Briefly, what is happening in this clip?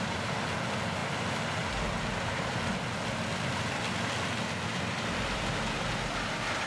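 Fendt 9490 X combine harvester working in standing maize: the steady running of its seven-cylinder AGCO Power diesel together with the threshing and header machinery.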